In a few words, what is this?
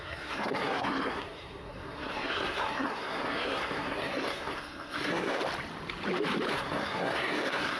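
waves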